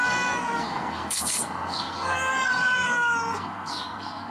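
Domestic cat meowing, long drawn-out cries, as it calls from up in a tree it cannot get down from. A brief noisy burst falls between the first two cries.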